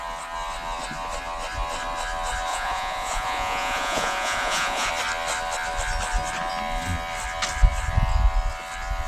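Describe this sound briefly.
Electric hair clippers running with a steady buzz, cutting hair.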